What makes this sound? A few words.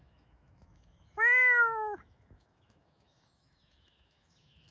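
cat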